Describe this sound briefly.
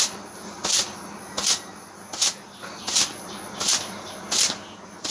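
Long wet hair being whipped through the air to dry it.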